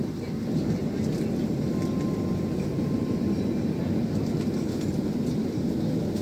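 Steady low rumble inside an airliner cabin parked at the gate: the aircraft's air-conditioning and onboard systems running. A faint thin whine sits on top of it for a second or so in the middle.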